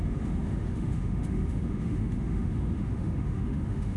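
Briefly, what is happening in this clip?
Cabin sound of an Airbus A320-family airliner landing.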